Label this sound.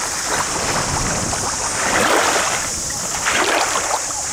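water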